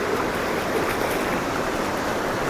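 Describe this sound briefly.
Shallow mountain river rushing steadily over rocks.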